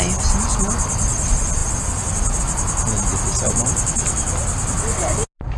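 Insects trilling in a steady, high-pitched chorus with a fast, even pulse, over a low rumble. The sound drops out for an instant near the end and then carries on a little fainter.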